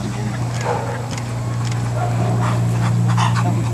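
Rottweiler panting as it is gaited on lead, over a steady low hum.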